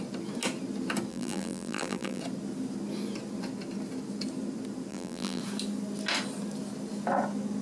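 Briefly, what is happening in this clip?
Long screwdriver working a clamp-arm screw out of a Seeburg Selectomatic 100 jukebox mechanism.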